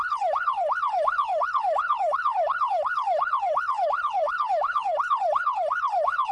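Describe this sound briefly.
Police siren in fast yelp mode.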